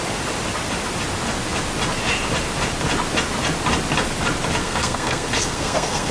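A run of faint, irregular clicks, a few a second, starting about one and a half seconds in, as a knob's screw is turned by hand through a pre-drilled hole in a chest-of-drawers drawer front.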